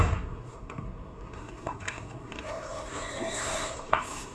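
Red plastic cover cap pressed by hand into a Yinghui fixed edge strip over its anchor screw: a short dull thump, then a few light clicks of hands on the plastic, the sharpest near the end.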